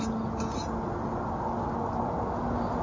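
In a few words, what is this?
spoon and wok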